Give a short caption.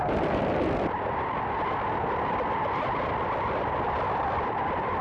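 Steady wind rushing over a camera microphone as a tandem skydiver falls through the air.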